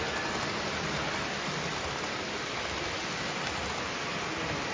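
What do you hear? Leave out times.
HO-scale model train rolling along the layout track: a steady rushing noise of metal wheels on rail and the locomotive's motor.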